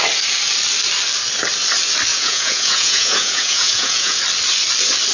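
Lamb fillets searing in olive oil in a frying pan with rosemary and garlic: a steady sizzling hiss with a few small pops and crackles.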